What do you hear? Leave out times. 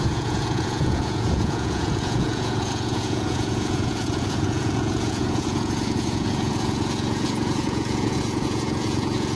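Tractor engine running steadily as it pulls a corn planter through the soil.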